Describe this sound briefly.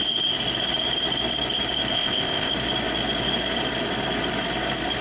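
Chinese mini lathe running under load as a 3/4-inch HSS twist drill cuts into 316 stainless steel.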